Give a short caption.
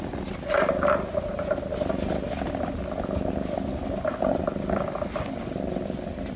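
A tabby-and-white kitten purring steadily while being stroked.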